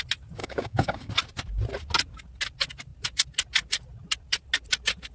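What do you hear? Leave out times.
Plastic Ravensburger puzzle-ball pieces dropped one by one into plastic puzzle-sorter trays: rapid, irregular light clicks and taps.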